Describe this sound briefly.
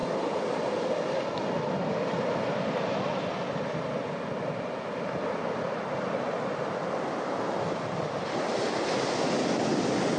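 Ocean waves breaking at a heavy shorebreak: a continuous rushing wash that swells into several louder surges as successive waves crash and run up the beach.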